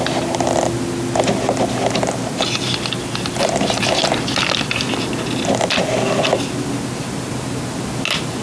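Small plastic clicks and crackles of a Transformers MP-54 Reboost action figure's joints and panels being moved by hand, with a sharp click about five and a half seconds in and a sharper double click a couple of seconds later.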